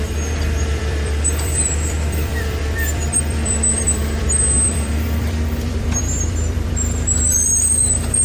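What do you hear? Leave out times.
Remote-control toy tracked dump truck running as it crawls through sand: a steady low drone with faint held whining tones.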